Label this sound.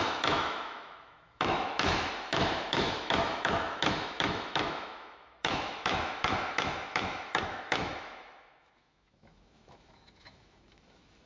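mallet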